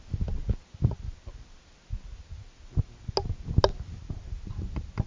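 Irregular soft, low thumps and bumps of handling and movement noise, with a few sharper clicks about three to three and a half seconds in.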